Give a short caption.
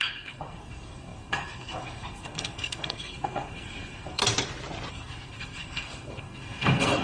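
Metal kitchen tongs clinking and scraping against a sheet pan and plates as chicken is served, a few sharp clinks spread through.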